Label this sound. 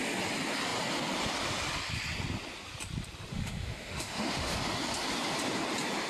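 sea waves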